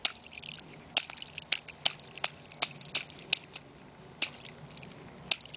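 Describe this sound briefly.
A small child stepping and stomping in a shallow mud puddle.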